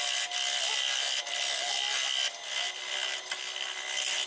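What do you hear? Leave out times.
Turning tool cutting the base of a spinning willow bowl on an Omega Stubby 750 wood lathe.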